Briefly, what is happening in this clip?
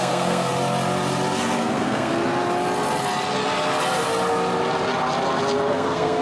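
Several vintage modified race cars racing together on a short oval track. Their engines run hard, with pitches rising and falling continuously as the cars lap, brake into the corners and accelerate out.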